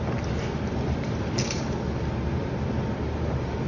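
Light cotton fabric rustling faintly as it is folded and handled by hand, with one brief, slightly louder rustle about one and a half seconds in, over a steady low room hum.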